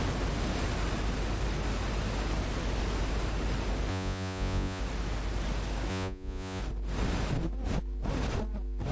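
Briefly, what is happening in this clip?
Recording noise: loud hiss and static over a steady electrical mains hum.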